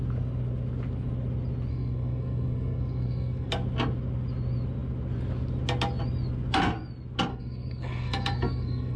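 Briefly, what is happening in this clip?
Steel tie-down chains and a chain binder clinking and clicking as they are hooked and tightened to chain a tracked tractor down. There are scattered sharp metallic clicks and clanks.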